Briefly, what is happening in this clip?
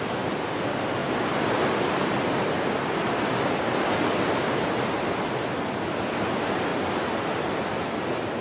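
Wind blowing in gusts.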